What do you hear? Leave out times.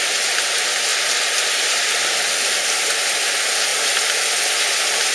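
Heavy rain pouring down in a steady, even hiss with no letup.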